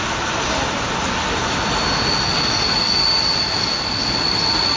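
ČD class 460 'Tornádo' electric multiple unit rolling into the platform, with a steady high-pitched wheel squeal that starts about two seconds in and holds.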